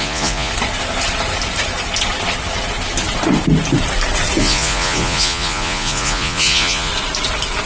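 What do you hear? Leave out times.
Marinated chicken pieces deep-frying in hot oil in a steel pan.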